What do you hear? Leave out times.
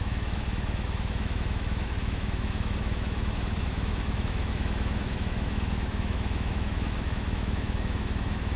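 Road traffic at an intersection: a steady, loud low engine rumble, like a vehicle idling close by, as cars drive across in front.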